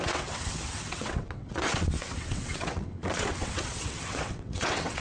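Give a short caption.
Bags rustling and crinkling in a string of bursts as they are shuffled around by hand, with a couple of soft thumps.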